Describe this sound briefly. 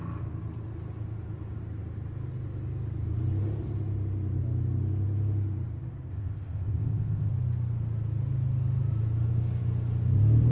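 Sports car engines revving as cars pull away.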